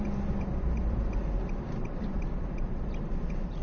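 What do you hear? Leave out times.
Car cabin noise while driving: a steady low engine and tyre rumble.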